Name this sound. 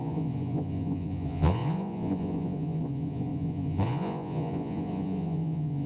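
car exhaust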